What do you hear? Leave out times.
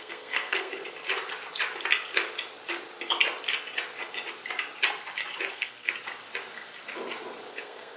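Close-miked chewing of seasoned vegetables.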